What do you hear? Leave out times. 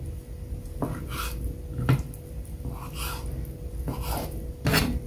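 Kitchen knife cutting raw chicken on a wooden cutting board: faint soft cuts through the meat.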